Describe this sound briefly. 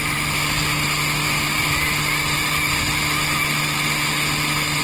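Motorboat engine running steadily at speed while towing, with the rush of the wake and spray.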